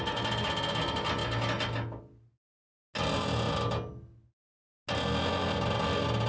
Foley Object Metal Oven Creaks Mono
Old Oven Metal Creaks (x20).
Gear: AKG C411 (x10) // Geofón (x10)